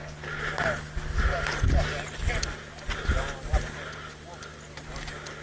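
Indistinct voices talking, with a sharp knock at the start and another about half a second in; it goes nearly quiet in the last couple of seconds.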